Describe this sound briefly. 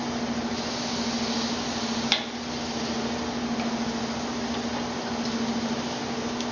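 Steady mechanical hum of a commercial kitchen's exhaust hood with one low tone, over a faint sizzle of chicken on a gas charbroiler.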